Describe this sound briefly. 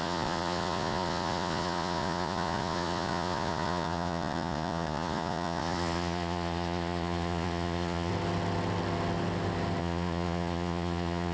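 Powered parachute's engine and propeller running steadily in flight, heard loud from the frame, with the pitch easing down and back up slightly a couple of times.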